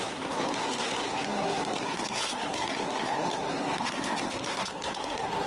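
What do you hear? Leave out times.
Snack-factory packaging machinery running steadily, with many small clicks and crackles as plastic snack packs and crisp seaweed rolls are handled.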